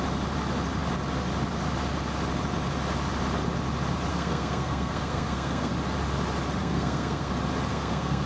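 A boat engine running steadily: a constant low drone with an even hum that does not change.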